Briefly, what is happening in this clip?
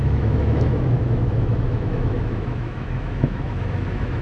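Toyota FJ Cruiser's 4.0-litre V6 engine running under varying throttle, its note swelling and easing.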